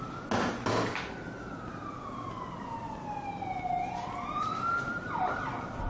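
Siren wailing, its pitch falling slowly and then rising again. Two sharp knocks come about half a second and a second in, louder than the siren.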